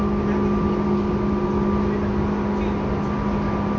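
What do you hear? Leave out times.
Tobu 10030 series electric train running at a steady pace, heard from inside the car above its line breaker: an even rumble with several steady hums that hold their pitch.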